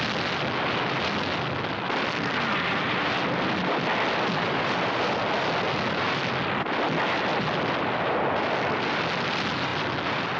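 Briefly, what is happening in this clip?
A steady, fairly loud rushing noise with no separate blows or tones.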